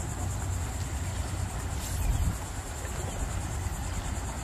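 Wind rushing over the microphone, with a steady high insect trill behind it; the rush swells louder about two seconds in.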